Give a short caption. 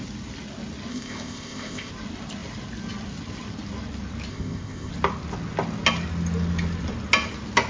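Ground masala paste frying in oil in a metal kadai, sizzling as a spatula stirs and scrapes it through the onions, over a low steady hum.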